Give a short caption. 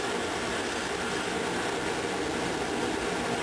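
Hago siphon oil burner firing, a steady roar from its flame.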